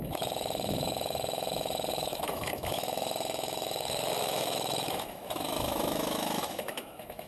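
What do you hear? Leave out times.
Airsoft electric rifle firing on full auto.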